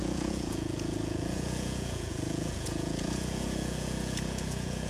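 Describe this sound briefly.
Dirt bike engine running on a trail ride, its revs rising and falling with the throttle.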